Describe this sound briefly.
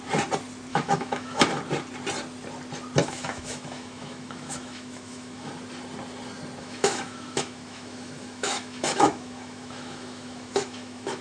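Pliers gripping and turning a nut on the sheet-metal cover of an electric oven as it is tightened: irregular sharp metallic clicks and scrapes.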